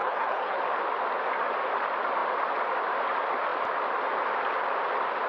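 Steady rushing of a flowing stream over rocks, an even wash of water noise with no change in level.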